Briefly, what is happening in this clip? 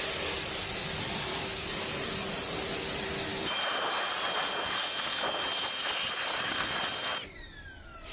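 Pressure washer spraying a wheel.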